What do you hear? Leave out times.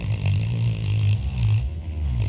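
Small rotary tool spinning a wire wheel brush against a camera's metal top cover, scrubbing off dirt and rust.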